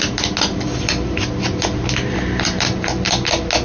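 Foam ink applicator dabbed along the torn edge of a piece of vellum, inking it: a run of quick, crisp taps and crackles of the stiff paper, coming faster near the end.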